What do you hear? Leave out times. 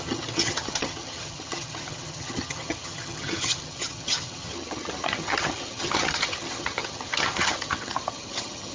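Small puppies scrambling about in a cardboard box lined with paper and towels: scattered rustling, crinkling and scratching.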